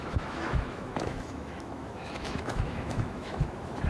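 Footsteps of a person in sneakers running and striding on a concrete sidewalk: a handful of dull, irregularly spaced thuds.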